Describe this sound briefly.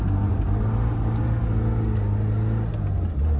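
Tofaş Şahin's engine and exhaust while driving.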